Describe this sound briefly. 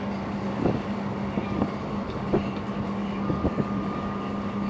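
UD Quon heavy truck cruising, heard from inside its cab: a steady engine hum over tyre and road noise.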